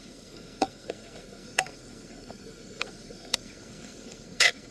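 Scattered sharp metallic clicks and clinks from a tin of stewed meat and a cooking pot being handled, a few light ones at first and louder ones near the end, over a steady low hiss.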